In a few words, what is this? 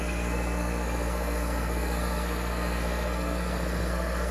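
skid steer engine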